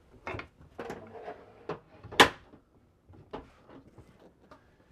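A fold-up ceiling reading light being moved by hand: a few light clicks and knocks, with one sharp clack about two and a half seconds in.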